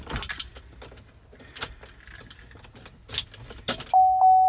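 A bunch of keys jangling and clicking as the key is found. About three and a half seconds in, a 2015 Chevy Silverado's dashboard warning chime starts dinging, a single bell-like tone struck again and again, about once a second.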